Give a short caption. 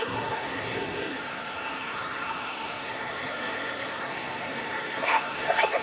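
Handheld hair dryer running steadily, blowing on damp plush toys to dry them, with a few short stretches of voices over it.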